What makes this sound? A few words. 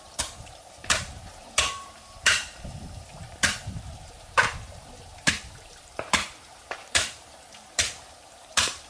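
hammer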